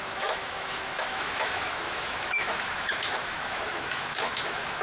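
Hand brace turning an auger bit that bores into the wooden side of a workbench: quiet, irregular clicks and creaks as the bit cuts, with a short high ring about halfway through.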